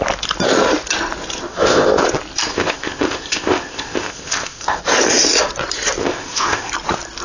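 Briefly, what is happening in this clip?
Close-miked eating: hot and sour sweet potato noodles slurped from a bowl of soup, alternating with chewing and crunchy bites of a crisp sesame flatbread. Many small wet clicks.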